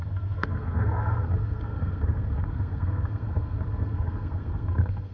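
Running dishwasher heard from inside its tub: a low rumble of the wash pump and spraying water that holds steady and dies down about four and a half seconds in. A single sharp click comes under half a second in.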